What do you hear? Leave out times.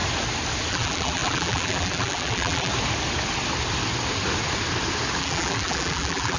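Backyard pond waterfall splashing steadily as water cascades over stacked boulders and runs down a rocky stream.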